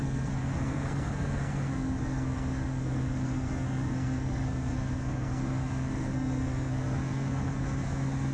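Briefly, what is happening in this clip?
Electric 2212 1400KV brushless motor spinning an 8x6 APC propeller on an S800 flying wing in flight, recorded on board: a steady propeller hum over wind rush on the microphone.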